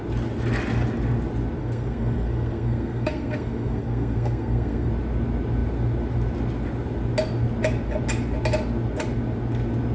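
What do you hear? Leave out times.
Scattered light metallic clicks and clinks of a hand tool and small parts being worked at the timing gear train of a Caterpillar 3176 diesel engine, over a steady low hum.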